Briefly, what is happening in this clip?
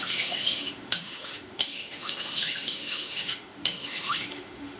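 A metal spoon stirring a thin liquid in a plastic mixing bowl, scraping and swishing in three spells, with a few clicks of the spoon against the bowl between them. Salt is being stirred in to dissolve it in a yeast starter.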